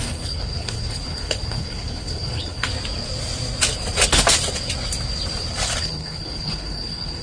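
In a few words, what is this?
insects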